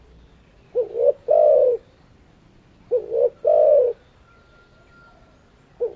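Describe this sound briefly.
Spotted dove (tekukur) cooing.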